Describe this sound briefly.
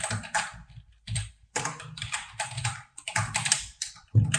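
Typing on a computer keyboard: quick runs of key clicks broken by short pauses.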